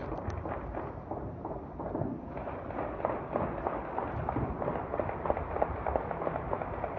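A rapid string of distant bangs, about seven a second for several seconds, starting about two and a half seconds in, over steady low background noise.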